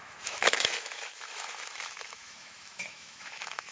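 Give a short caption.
Metal spatula scraping and clinking against a steel wok as chili paste is stir-fried, with frying sizzle.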